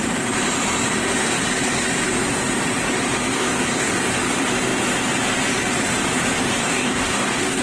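Hot air rework station blowing a steady rush of air onto a circuit board, heating the shorted controller IC to desolder it.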